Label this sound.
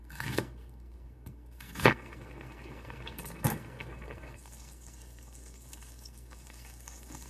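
knife chopping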